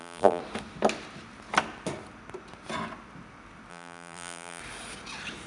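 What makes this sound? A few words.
handling noise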